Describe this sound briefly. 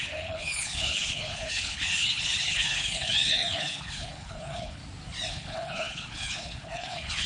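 Several birds chirping and calling at once: many short whistled notes that sweep up and down, mixed with rapid repeated notes, over a low steady rumble.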